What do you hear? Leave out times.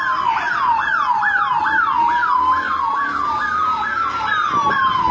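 Two emergency sirens sounding together.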